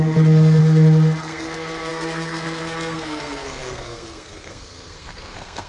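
Electric random orbital sander with a 320-grit pad sanding a polyethylene kayak hull, its motor giving a steady hum. It drops in level about a second in, then is switched off around two and a half seconds in and winds down with a falling pitch.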